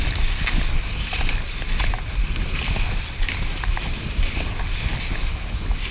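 Cross-country skis gliding and scraping over groomed snow on a descent: a steady hiss broken by short, irregular swishes of the skis, with a low wind rumble on the microphone.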